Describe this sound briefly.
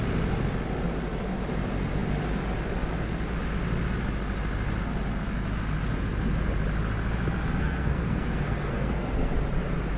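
Engines of several Nissan Patrol off-road SUVs running steadily as the vehicles drive in convoy over boggy ground.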